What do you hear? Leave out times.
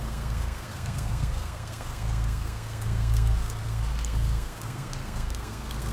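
Ambient rain recording: steady rain falling, with scattered drop ticks and a low rumble underneath that swells and eases.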